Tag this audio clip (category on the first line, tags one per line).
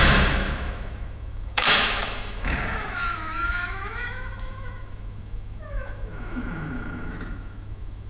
Sound effects > Objects / House appliances
attic
lock
opening